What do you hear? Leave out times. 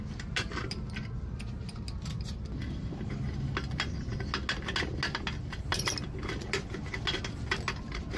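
A steel rod jabbing and scraping inside the rusty cooling-water hopper of an old single-cylinder D8 diesel engine, making irregular metallic clinks and clicks.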